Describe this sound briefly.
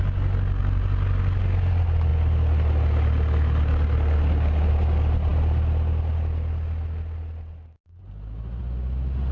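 Cessna A152 Aerobat's four-cylinder Lycoming O-235 engine running steadily at low power, heard from inside the cabin.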